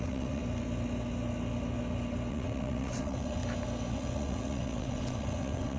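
Steady low hum with a faint held tone, and a few faint clicks.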